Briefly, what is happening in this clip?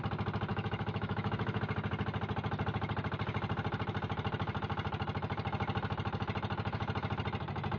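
Small engine of a motorized outrigger boat (banca) running steadily under way, a fast rattling beat of firing strokes.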